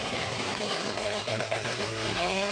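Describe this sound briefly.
Several four-cylinder demolition derby cars revving hard at once, their engine notes rising and falling over each other as they push and ram.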